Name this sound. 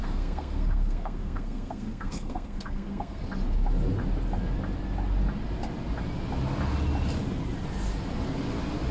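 truck engine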